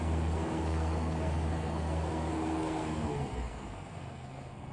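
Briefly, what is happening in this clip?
Cessna 172's piston engine and propeller running at high power, heard inside the cockpit as a loud, steady drone.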